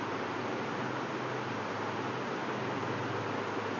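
Steady, even hiss of room noise with a faint low hum. No distinct strokes or knocks stand out from it.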